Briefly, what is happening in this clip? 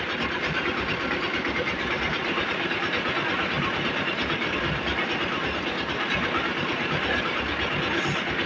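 A concrete mixer's engine running steadily with a fast, even beat.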